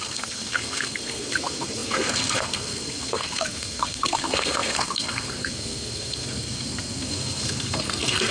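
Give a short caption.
Kayak paddling: the paddle blades dip and pull.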